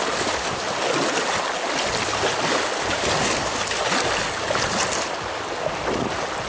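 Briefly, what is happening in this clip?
Fast glacier-fed river current rushing steadily around a packraft, with wind buffeting the microphone and the occasional splash of the paddle.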